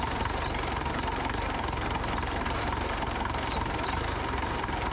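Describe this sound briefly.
Motor vehicle engine running steadily, with a deep rumble and a constant rushing noise over it.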